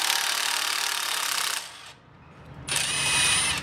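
Red cordless power tool running in two bursts as it backs out the brake-line bracket bolt beside a front brake caliper: a long run that stops about two seconds in, then a shorter one about a second later.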